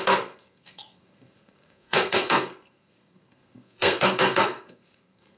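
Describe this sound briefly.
A bench chisel driven into partridge wood with quick mallet blows.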